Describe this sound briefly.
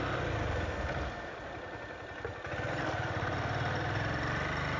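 Motorcycle engine running as the bike rides along a street.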